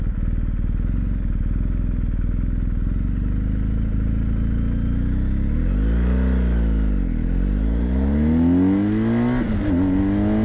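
BMW R1250GS HP's boxer twin idling at a standstill, then revved once and launched at full throttle. The engine note climbs hard, dips briefly at an upshift just before nine and a half seconds in, and climbs again to a second shift near the end.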